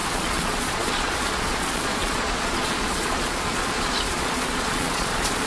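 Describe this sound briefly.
Steady rain falling, an even hiss with occasional single drops ticking out above it.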